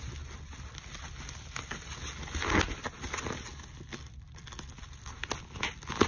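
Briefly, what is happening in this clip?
Bubble wrap and a clear plastic sleeve being pulled open by hand, crinkling and rustling irregularly, with many short sharp crackles.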